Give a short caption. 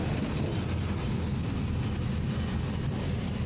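Taxi engine running steadily with road and wind noise, heard from inside the moving cab.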